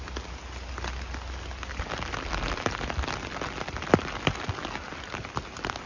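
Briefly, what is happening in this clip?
Steady rain falling, with many sharp hits of single drops.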